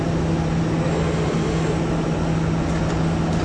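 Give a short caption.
Steady hum and whir of automated assembly-line machinery in a factory hall.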